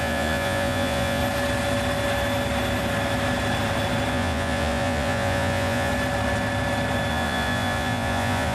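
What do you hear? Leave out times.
Case IH 5130 Axial-Flow combine harvester running under load while harvesting rye: a loud, steady diesel engine drone with a machinery whine in several fixed pitches.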